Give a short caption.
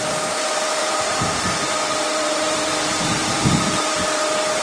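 Sawmill machinery running with a steady hum.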